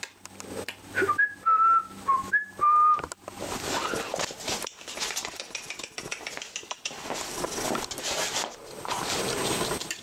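Someone whistling five short notes that step up and down in pitch, about a second in. After that, light clicks and patter of a small puppy's paws and claws on a wooden floor.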